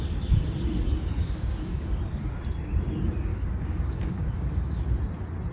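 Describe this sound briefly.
Steady low rumbling background noise with small birds chirping now and then.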